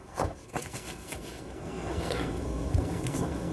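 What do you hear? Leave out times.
Handling sounds of small plastic adhesive cord clips being fitted and a power cord being pressed into them and run along a window frame: rustling, scraping and small clicks.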